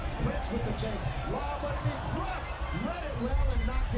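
Sounds of live NBA play on a hardwood court: a basketball bouncing, with arena crowd noise and indistinct voices.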